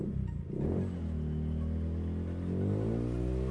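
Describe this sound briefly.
Fuel-injected Honda scooter engine revved hard on its stand with the rear wheel spinning free, for a top-speed check on the stock CVT pulley.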